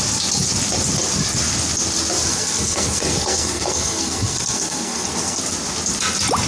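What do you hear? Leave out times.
Chopped onions with mustard seeds and curry leaves sizzling steadily in hot oil in an aluminium kadai as they sauté. A metal spatula scrapes and clicks against the pan now and then.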